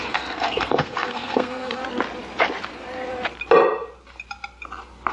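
Garden ambience with birds calling and footsteps on a path. About three and a half seconds in, it changes abruptly to a quiet room where plates and cutlery clink a few times as food is served.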